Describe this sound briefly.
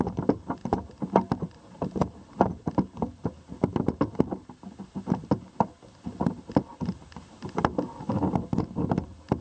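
Handling noise from a camera mounted on a tall extended pole as it is swung about: a dense run of irregular clicks, knocks and rubbing over a low rumble.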